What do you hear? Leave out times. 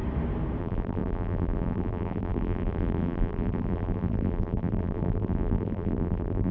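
Car driving at motorway speed, heard from inside the cabin: a steady rumble of tyres on the road and engine hum, without change.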